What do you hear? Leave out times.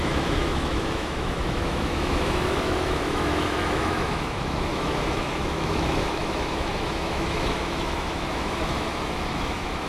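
Busy city street traffic: steady motor-vehicle engine and road noise.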